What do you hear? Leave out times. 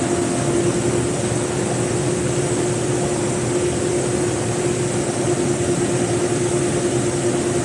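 Boiler-room machinery running steadily: a loud, even hum with a constant mid-pitched tone and a thin high whine above it.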